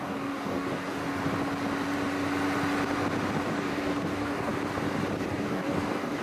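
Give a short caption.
Car driving along a road: steady engine hum and tyre and road noise, with no change in pace.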